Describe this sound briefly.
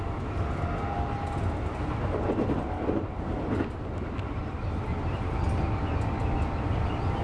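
Keikyu New 1000 series train running and accelerating, heard from inside the car: the Toyo IGBT-VVVF inverter and traction motors give a whine that climbs slowly in pitch over the rumble of the wheels on the rails. A few sharp clicks come as the wheels cross rail joints.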